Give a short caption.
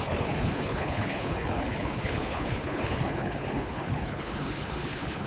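HO-scale model train running past close by: a steady rumble of metal wheels on the track with a low, steady hum underneath.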